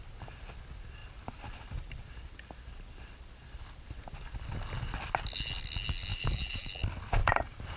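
Scattered light clicks and knocks while a fish is played on a fly rod. About five and a half seconds in, a fly reel's click ratchet buzzes for about a second and a half, and a brief loud sound follows near the end.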